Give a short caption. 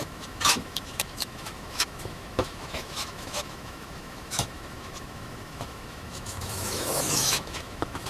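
Hobby knife cutting through a foam sheet along a metal ruler: scattered short scrapes and clicks.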